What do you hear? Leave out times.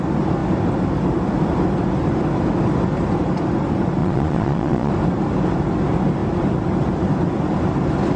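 Steady cabin noise of a Boeing 767-300ER airliner in cruise, heard from an economy seat: an even, deep rushing drone with no breaks or changes.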